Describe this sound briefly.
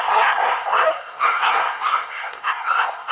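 A pack of boar-hunting dogs barking and yelping.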